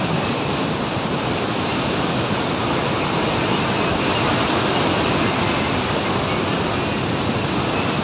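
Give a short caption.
Rough sea surf breaking against rocks on the shore: a steady, unbroken rush of waves.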